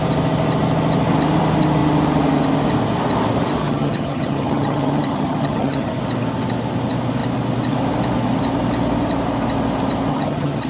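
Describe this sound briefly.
Freightliner Cascadia semi-truck's diesel engine running under load while pulling a fully loaded trailer, heard from inside the cab. It is a steady drone whose pitch shifts a little now and then.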